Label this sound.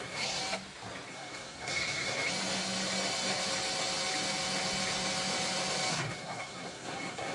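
electric motor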